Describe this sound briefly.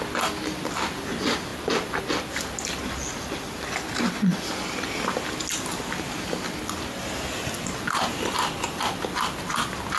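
Pocky chocolate-coated biscuit sticks being bitten and chewed close to the microphone: a long run of small, sharp crunches, with a few short pauses.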